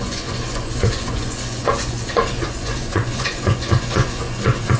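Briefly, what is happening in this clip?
Chef's knife mincing garlic on a wooden cutting board: irregular runs of quick knocks as the blade rocks and chops against the wood. A steady low hum runs underneath.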